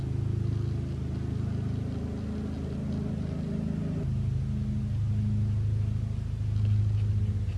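A low, steady, engine-like rumble, shifting slightly in pitch about four seconds in.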